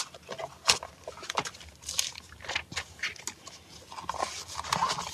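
Irregular rustling, crinkling and light clicks of a clear plastic planner cover and a fabric planner cover being handled as a planner is slipped inside.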